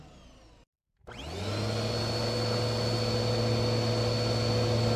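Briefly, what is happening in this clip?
Vacuum cleaner motor running steadily with a high whine.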